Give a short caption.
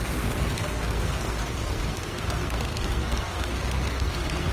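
Steady rain falling on wet pavement, a continuous hiss dotted with small drop ticks, over a low rumble.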